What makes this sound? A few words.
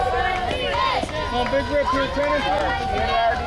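crowd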